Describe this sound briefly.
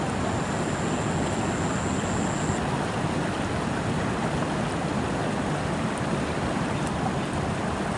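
Steady rush of a fast river flowing over rocks.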